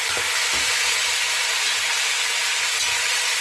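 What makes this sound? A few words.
frying chicken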